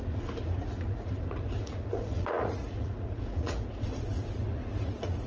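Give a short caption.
A butcher's knife knocking and tapping on a plastic cutting board while raw beef is trimmed. A few scattered knocks.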